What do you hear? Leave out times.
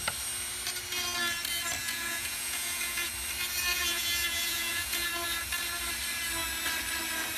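Corded handheld rotary tool with a sanding drum running steadily with a high whine while it sands the edge of a plywood cutout.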